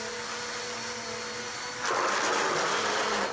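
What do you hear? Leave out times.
Bagless upright vacuum cleaner running on a rug with a steady motor whine.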